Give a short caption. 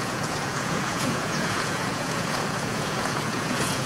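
Steady outdoor background hiss with many faint, scattered ticks and crackles.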